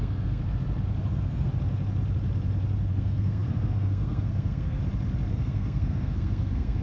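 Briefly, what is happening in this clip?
Motorcycle engine idling steadily at a standstill.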